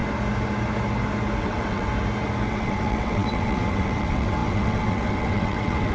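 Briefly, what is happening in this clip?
BGA rework station's hot-air heater blowers and cooling fans running through a heating profile: a steady whirring hum with a few constant tones in it.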